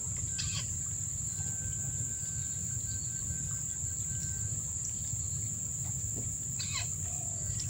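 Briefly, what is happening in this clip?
Outdoor ambience: a steady high insect buzz with scattered short bird calls over a low rumble.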